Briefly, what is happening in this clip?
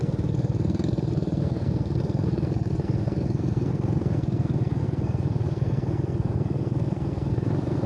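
Motorcycle engine running at a steady cruise, heard from the rider's seat.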